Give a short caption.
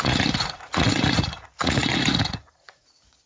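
Stihl MS211 chainsaw's two-stroke engine being pull-started.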